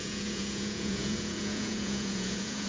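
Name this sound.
tractor engine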